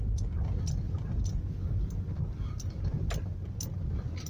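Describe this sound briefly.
Inside a vehicle driving slowly over a rough dirt track: a steady low rumble of engine and road.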